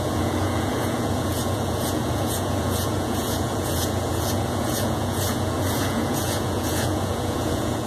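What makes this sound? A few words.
safety razor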